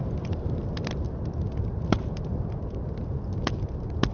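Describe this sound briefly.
Campfire crackling and popping.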